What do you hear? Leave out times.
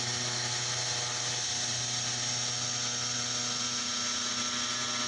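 Milling machine spindle with an end mill cutting 2017 aluminium billet: a steady machining drone with a high hiss and several steady whining tones.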